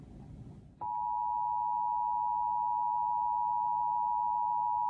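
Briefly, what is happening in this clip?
Emergency Alert System broadcast.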